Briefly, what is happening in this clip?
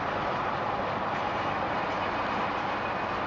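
Freight train of covered hopper cars rolling along the track, a steady rushing clatter of wheels on rail.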